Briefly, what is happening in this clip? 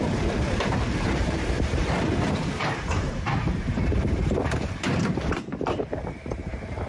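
Vehicle driving slowly off a Channel Tunnel shuttle carriage: a steady rumble of engine and tyres with a run of knocks and clunks as the wheels cross the carriage floor plates and exit ramp.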